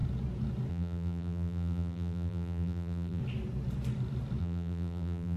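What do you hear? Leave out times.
A steady low rumbling hum, even throughout, with a couple of faint ticks over it.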